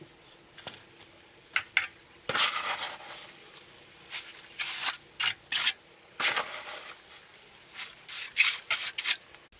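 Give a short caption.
Irregular knocks, clinks and scrapes of hard objects being handled, in bursts separated by short pauses.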